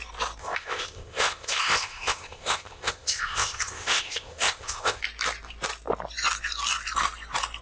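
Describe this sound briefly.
Close-miked biting and chewing of frosty, rainbow-coloured ice: a dense run of sharp crunches with several louder bites along the way. A steady low hum sits underneath.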